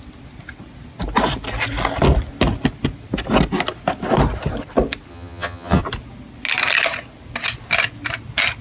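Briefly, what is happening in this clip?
Clicks, taps and light rattles of a Dye M2 paintball marker and its parts being handled: a barrel lifted out of the foam case and fitted to the marker.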